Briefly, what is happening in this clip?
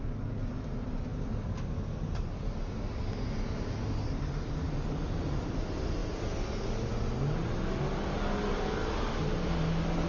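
VW GTI MK5's turbocharged 2.0-litre four-cylinder engine under hard acceleration, heard from inside the cabin over loud wind and road noise. The engine note rises as the car gathers speed.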